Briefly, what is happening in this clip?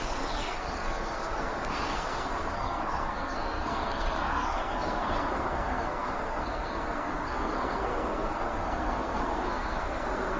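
Woodland birds calling over a steady background hiss.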